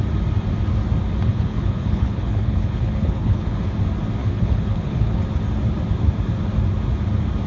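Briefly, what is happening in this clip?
Cabin noise inside an Embraer 175 regional jet taxiing: a steady low rumble from its GE CF34 turbofan engines and airframe, with a faint steady engine whine above it.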